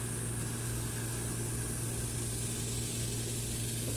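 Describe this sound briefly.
Steady low mechanical hum with a constant high hiss over it, unchanging throughout.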